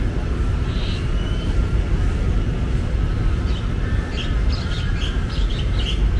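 Park ambience: a steady low rumble of traffic, with small birds chirping over it, one chirp about a second in and a quick run of chirps from about three and a half seconds.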